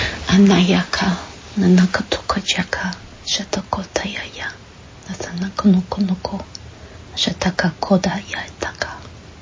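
A woman's soft voice uttering a run of short syllables that make no recognisable words, channelled light language.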